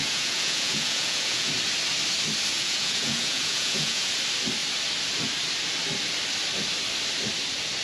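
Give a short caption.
Steam locomotive letting off a loud, steady hiss of steam.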